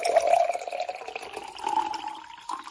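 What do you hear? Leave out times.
Wine being poured into a glass.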